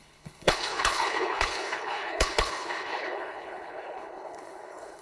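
A volley of five shotgun blasts from duck hunters within about two seconds, the last two almost on top of each other. The echo rolls away and fades over the next few seconds.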